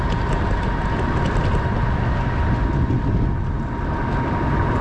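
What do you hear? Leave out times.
Wind buffeting and road rumble from a trike rolling along a paved street.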